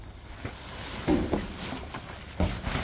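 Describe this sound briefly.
Rummaging through a dumpster's contents by hand.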